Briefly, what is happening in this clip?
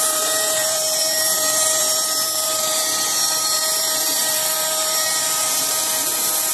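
Shapeoko CNC router spindle running steadily, a small end mill cutting a dark hardwood guitar bridge blank: a steady high whine of several held tones over a cutting hiss, some tones coming and going as the cut moves.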